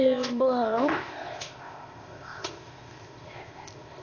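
A person humming a few held, level notes for about the first second, the last one sagging in pitch before a short upward slide; then it goes quiet apart from a few faint ticks.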